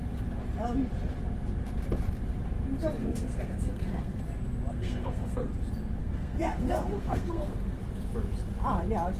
Ventnor, Isle of Wight, UK - conversation on bus about buses
Upper deck of no 3 bus West country holidaymakers discussing buses and the weather, ambient bus noise, H2n recorder
8 November